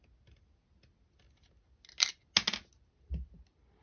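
Plastic Lego bricks clicking as a piece is pulled off a small built model: two sharp clicks about two seconds in, then a soft low knock.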